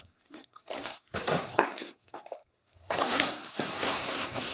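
Plastic packaging crinkling and rustling as it is handled and crumpled, in irregular short bursts, then a longer unbroken stretch of rustling in the second half.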